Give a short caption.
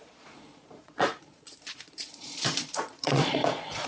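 Root rake scratching and tugging through a European hornbeam bonsai's root ball, teasing out the old roots and soil.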